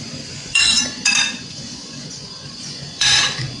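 Metal cutlery clinking against a plate while a banana pancake is cut open: two light clinks in the first second and a half, then a louder ringing clink about three seconds in.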